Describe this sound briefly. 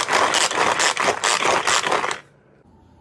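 Garlic peeler, a clear plastic bowl with a paddle, first handled with scattered clicks and knocks of plastic and cloves.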